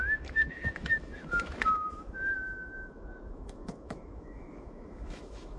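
A man whistling a short idle tune in a few held notes, with several light knocks of his hand against a birch trunk, the last ones about four seconds in.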